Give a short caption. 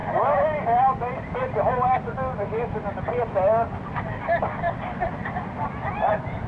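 A busload of passengers laughing and talking over one another, many voices at once, without a pause, over a steady low rumble, with the thin, muffled sound of an old cassette recording.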